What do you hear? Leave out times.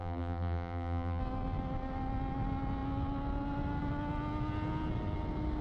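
Triumph Daytona 675's three-cylinder engine pulling at steady, moderate revs through a new aftermarket exhaust, mixed with heavy wind rush.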